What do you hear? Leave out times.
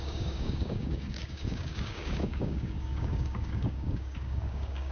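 Blocklaying work on site: scattered knocks, taps and scrapes of steel trowels and mortar on dense concrete blocks as they are bedded and levelled. Underneath is a steady low rumble with a faint hum.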